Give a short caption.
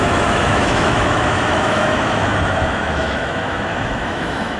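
Southeastern electric multiple-unit train running through the station, its traction motors whining over the rumble of the wheels on the rails.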